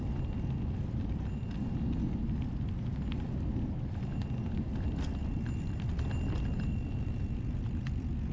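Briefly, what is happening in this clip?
Steady low wind rumble buffeting the microphone of a camera carried on a moving bike, with scattered light clicks and rattles.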